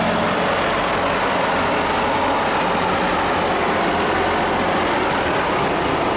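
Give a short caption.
Tatra 8x8 trial truck's diesel engine working hard under load, its revs rising and falling as it crawls over rough ground and through mud, with a couple of short hisses.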